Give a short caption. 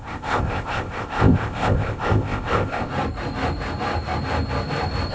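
Saw cutting through wood in rapid, even strokes.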